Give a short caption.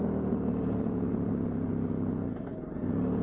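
KTM 990 Supermoto's V-twin with a Leovince SBK silencer, pulling up through the gears.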